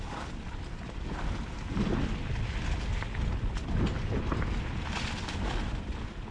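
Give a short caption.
Mountain bike riding fast down a singletrack, its tyres rolling over dry leaves and dirt, with a steady rumble of wind on the camera microphone.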